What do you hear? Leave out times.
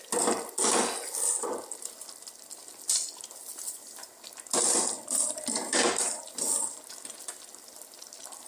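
Shredded cabbage being dropped by the handful into a steel pot of hot, steaming stew.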